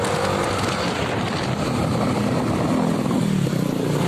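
Motor scooter engine running while riding, over a steady rush of wind noise; the engine pitch rises about two and a half seconds in and eases off again near the end.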